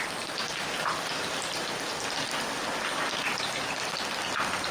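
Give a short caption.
Batter-coated bottle gourd pieces deep-frying in hot oil: a steady sizzle scattered with many small crackles and pops.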